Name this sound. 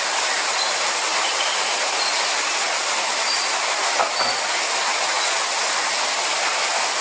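ambient noise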